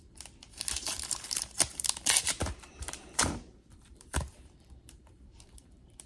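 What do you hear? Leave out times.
Bursts of paper crinkling, rustling and tearing from trading cards and their wax-paper pack wrappers being handled, with a few sharp taps of cards or a stack set down on the table.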